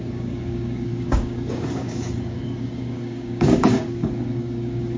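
Kitchen clatter of containers or utensils being handled: a sharp knock about a second in, light scraping, then a louder clatter near the end, over a steady mechanical hum.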